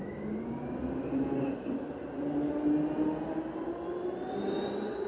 Soundscapes > Urban
voice 7 17-11-2025 tram
TramInTampere, Rattikka